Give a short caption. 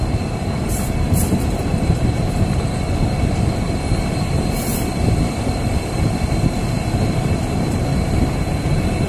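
Passenger train running at speed, heard from a coach just behind its WDP4D diesel-electric locomotive: a steady heavy rumble of the engine and the wheels on the rails, with a faint high whine and a few sharp clicks now and then.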